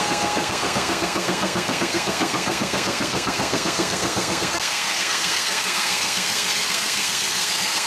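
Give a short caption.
Steam traction engine running under belt load, its exhaust beating in a fast steady rhythm.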